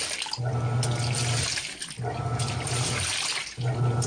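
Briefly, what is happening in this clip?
Panasonic 16 kg top-load washing machine agitating a load of sheets.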